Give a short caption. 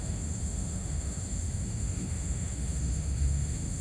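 Steady high-pitched insect chorus, cricket-like, over a low steady rumble of the riverside.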